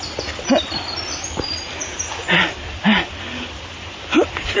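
A woman's short grunts and exclamations of effort as she scrambles up a steep bank: five brief voiced sounds, the last two close together near the end and the loudest.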